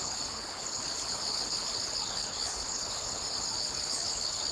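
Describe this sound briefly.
Insect chorus in the woods: one steady, high continuous whine.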